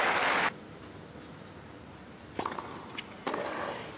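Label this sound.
tennis rally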